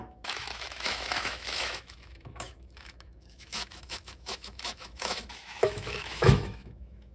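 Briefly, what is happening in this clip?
Kitchen knife slicing a carrot thinly on a wooden cutting board.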